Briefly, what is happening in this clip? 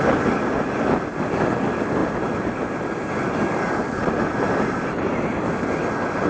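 Wind rushing over a helmet-mounted microphone while riding an electric bike.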